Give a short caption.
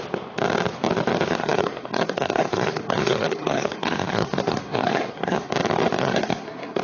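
Daytime festa fireworks barrage (kaxxa tal-ħruġ).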